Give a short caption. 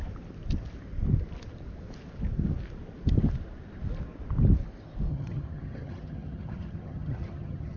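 Wind buffeting the camera microphone: a low, uneven rumble that swells and drops in gusts, with a few faint clicks.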